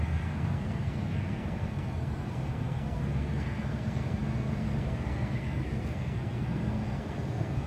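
Steady low rumble of a standing train's diesel locomotive idling at a distance.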